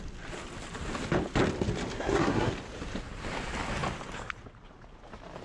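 Rummaging through discarded items in a dumpster: rustling and shifting of bags and debris, with several knocks in the first half and a sharp click a little past the middle, then quieter.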